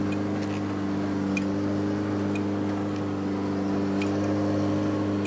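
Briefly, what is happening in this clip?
Articulating boom lift running steadily while its platform is driven from the basket controls: an even mechanical hum with a few faint ticks.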